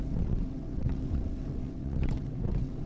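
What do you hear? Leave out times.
Motorboat engine running steadily at high speed.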